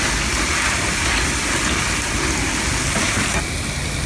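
Hot oil sizzling faintly around akara bean fritters frying in a pan. There is a single light click about three and a half seconds in, and the sizzle is quieter after it.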